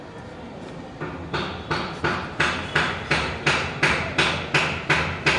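A rhythmic run of about a dozen evenly spaced strokes, about three a second, starting a little over half a second in and growing louder, each one sharp at the start and dying away quickly.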